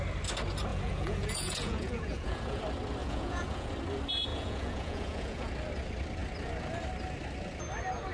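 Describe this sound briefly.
A lorry's engine running steadily at idle, under a background of crowd voices.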